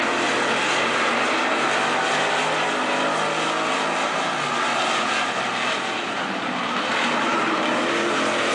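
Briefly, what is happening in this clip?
A pack of street stock race cars running flat out around a paved oval, their engines rising and falling in pitch as they pass and power out of the turns, loud and continuous.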